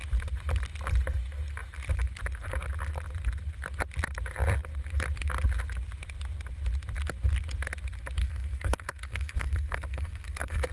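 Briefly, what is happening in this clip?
Wind buffeting the microphone of a boom-mounted action camera on a windsurfer planing at speed, over the rushing hiss of water and frequent slaps of the board hitting chop.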